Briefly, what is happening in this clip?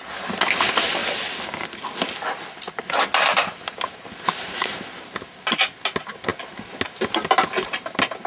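Hand tools and pipe fittings being handled, with irregular metallic clinks, clicks and clatter and a few sharper knocks.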